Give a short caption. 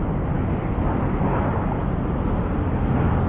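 Motorcycle on the move: the engine running under a steady rush of wind over the rider's microphone, its low note shifting slightly a couple of times.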